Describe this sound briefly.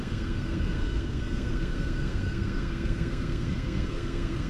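Motorcycle cruising at a steady speed: an even engine drone with wind rushing over the microphone.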